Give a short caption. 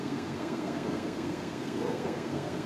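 Steady background hum in a dog kennel.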